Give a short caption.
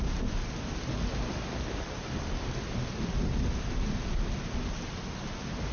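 Thunderstorm: steady rain hiss with rolling thunder.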